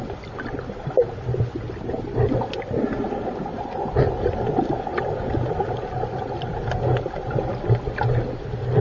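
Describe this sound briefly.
Underwater sound picked up by an action camera in its waterproof housing: a muffled, steady low rumble of moving water with scattered small clicks and pops, three of them sharp.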